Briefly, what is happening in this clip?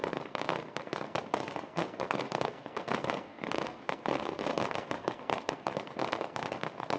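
Fireworks display going off in a dense barrage.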